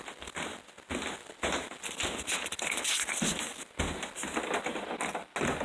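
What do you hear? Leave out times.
Handling noise from a phone being carried and swung about: irregular rustles, rubs and small knocks on the microphone.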